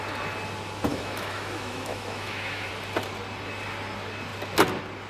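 Plastic clicks and knocks from the document feeder cover of an HP LaserJet Enterprise MFP M725 being opened and handled. There are four, the loudest about four and a half seconds in, over a steady low hum.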